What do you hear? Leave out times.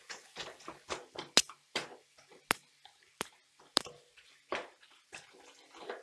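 Wooden spatula stirring chunks of marinated chicken in a non-stick wok: irregular knocks and scrapes of wood against the pan, with a few sharper clacks, and wet squelching of the meat.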